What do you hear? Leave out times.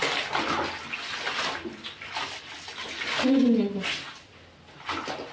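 Clothes being scrubbed and kneaded by hand in a plastic basin of soapy water.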